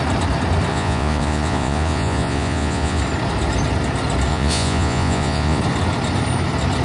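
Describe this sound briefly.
City street traffic.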